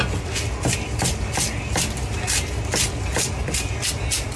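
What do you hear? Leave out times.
Chef's knife chopping celery leaves on a plastic cutting board.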